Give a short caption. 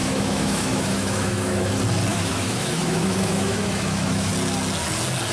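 Several demolition derby car engines running and revving together, loud and continuous, their pitches rising and falling out of step with one another.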